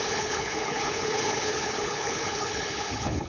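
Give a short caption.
Melbourne Metro Siemens Nexas electric suburban train running past along the platform.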